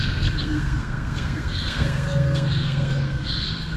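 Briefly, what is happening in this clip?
A cat meowing.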